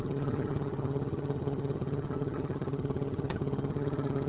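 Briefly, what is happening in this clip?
Small fishing boat's engine running steadily, with scattered sharp knocks and clatter as crab pots are handled on deck.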